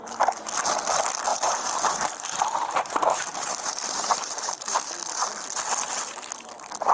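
Thin black plastic bag crinkling and rustling, loud and irregular, as gloved hands dig through it pressed right against the body-worn camera's microphone.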